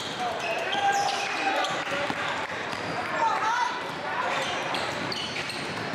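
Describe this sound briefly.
Live sound of an indoor basketball game: players' and spectators' voices and a basketball dribbling on a hardwood gym floor.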